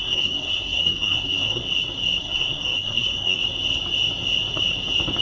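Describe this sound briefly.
Crickets chirping in a steady, high-pitched chorus that never lets up, with a rapid pulsing trill.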